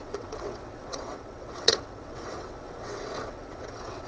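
Small hand screwdriver turning a screw into the plastic motor mount of a model engine: faint scraping with small clicks, and one sharper click about two seconds in.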